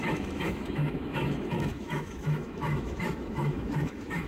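Footsteps crunching on gravel ballast, an even walking rhythm of about two and a half steps a second.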